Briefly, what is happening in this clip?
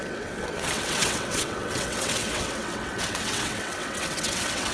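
Inflatable Christmas tree's built-in base blower fan running with a steady hum.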